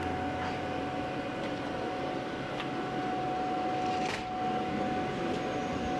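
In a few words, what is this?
blower fan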